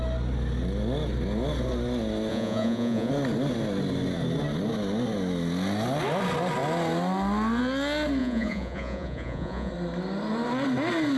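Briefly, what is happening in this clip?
Stunt motorcycle engine revved up and down over and over.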